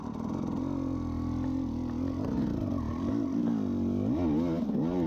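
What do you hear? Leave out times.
Dirt bike engine revving up and down in quick, repeated throttle blips.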